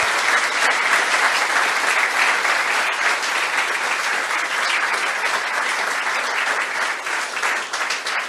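Audience applauding, thinning out near the end.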